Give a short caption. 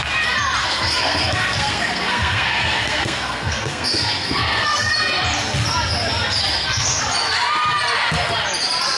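Volleyball game in a large gym: girls' voices calling and shouting over the court, with scattered ball hits and bounces and sneaker squeaks, echoing in the hall.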